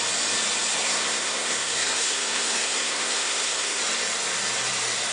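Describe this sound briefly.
A cordless drill whirs briefly.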